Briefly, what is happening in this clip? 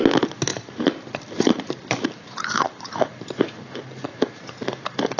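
Close-miked biting and chewing of a firm white food dipped in sauce: repeated crunches and wet mouth sounds.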